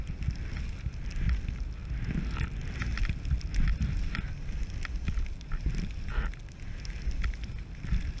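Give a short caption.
Skis scraping and hissing over packed snow on a downhill run, with a steady crackle and swells at each turn, heard close from a camera worn by the skier. Wind rumbles on the microphone underneath.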